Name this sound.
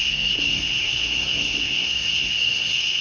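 insects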